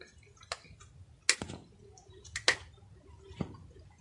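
Cats chewing pieces of chicken: a few faint, sharp crunches and clicks, irregularly spaced, over near silence.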